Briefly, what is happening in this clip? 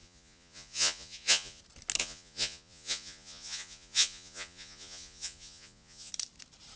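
Paper and plastic packaging being handled, rustling, crinkling and tearing.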